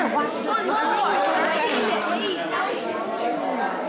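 Overlapping chatter of several voices, adults and children talking at once, with no single clear speaker.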